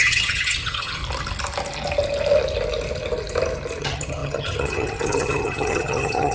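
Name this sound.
water pouring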